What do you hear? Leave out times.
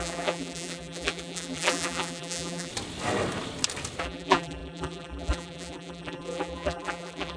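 Irregular sharp knocks and clatter over a steady background hum.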